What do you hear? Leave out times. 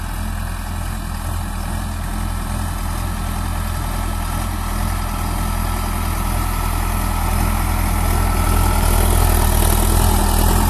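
Sonalika Tiger tractor's diesel engine running steadily as it drags a rear leveling blade through loose soil.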